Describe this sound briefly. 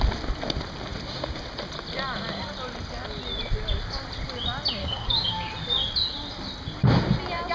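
Outdoor ambience of faint, distant voices murmuring and birds chirping.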